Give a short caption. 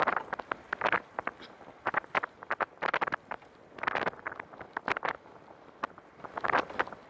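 Wind buffeting and rattle from a recumbent trike ridden fast on a paved path, heard through a camera mounted on the trike.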